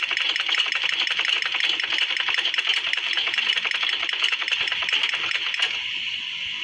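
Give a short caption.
Sewing machine stitching.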